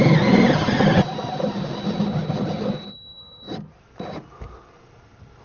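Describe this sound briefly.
Cordless power drill boring a hole.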